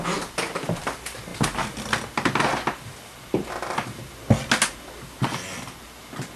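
Footsteps on a hardwood floor with rustling handling noise: irregular soft knocks and clicks, about one or two a second, with brief rustles between them.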